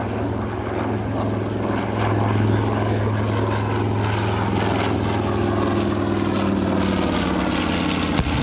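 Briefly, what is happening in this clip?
North American B-25 Mitchell's twin Wright R-2600 radial engines droning steadily as it passes on a bombing run with its bomb bay open.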